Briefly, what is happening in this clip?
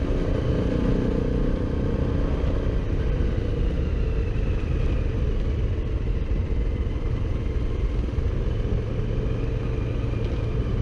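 Motorcycle running steadily on the move under a heavy low rumble. Its note rises and falls gently now and then.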